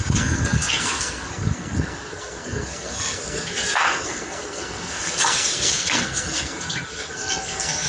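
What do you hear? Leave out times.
Scattered rustles, soft knocks and taps of hands working potting soil and brushing the large leaves of a Monstera as it is set upright in its pot.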